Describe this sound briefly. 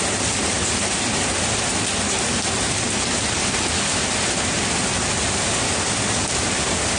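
Heavy rain falling steadily: a dense, even hiss flecked with small splats of nearby drops.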